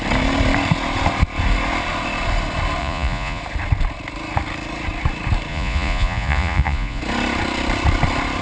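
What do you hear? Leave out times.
Off-road dirt bike engine, heard from on board, revving up and down as the rider races over a dirt track, with frequent low thuds and rumble from the rough ground.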